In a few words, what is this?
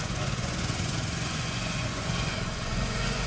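motorcycle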